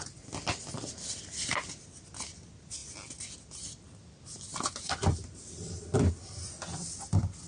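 Large scissors snipping through paper near the start, then paper being handled and rustled, with a few light clicks and taps on the table.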